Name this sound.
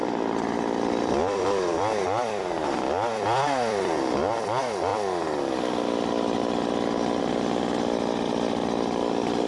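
chainsaw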